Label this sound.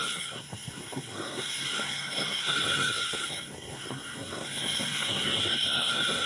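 bench grinder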